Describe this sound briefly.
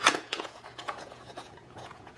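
Packaging of a headset box being handled.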